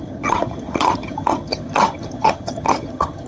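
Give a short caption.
Chunks of chalk being bitten and chewed close to the microphone.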